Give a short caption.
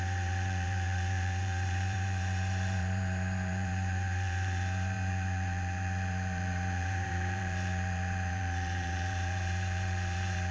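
HobbyZone Super Cub LP's electric motor and propeller droning steadily, picked up by a camera mounted on the plane in flight, with a hiss of rushing air. The pitch shifts slightly now and then as the throttle is eased.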